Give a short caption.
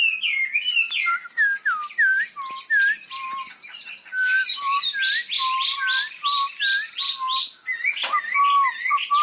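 Several caged songbirds singing at once: varied whistled phrases that slide up and down in pitch, typical of a hwamei and a laughing thrush, mixed with stretches of fast trilled notes from canaries.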